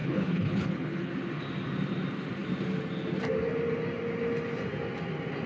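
Steady road and engine noise of a car on the move, with a faint held tone for about a second and a half midway.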